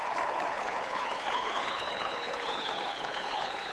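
Studio audience applauding steadily, a dense sustained patter of many hands, with a few faint drawn-out tones riding over the clapping.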